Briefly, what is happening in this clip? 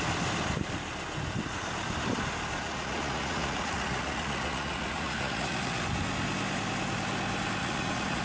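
Hesston 880/5 tractor's Fiat 4.6-litre five-cylinder diesel engine running steadily.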